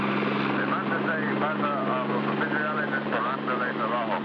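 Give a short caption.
Helicopter running steadily.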